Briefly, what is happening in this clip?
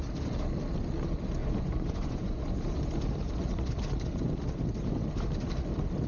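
Wind buffeting the camera microphone and tyres rumbling on a dirt road as a mountain bike coasts downhill.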